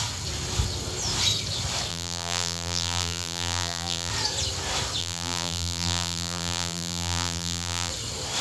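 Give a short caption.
Sand being sifted through a wire-mesh screen in a wooden frame, rocked back and forth by hand.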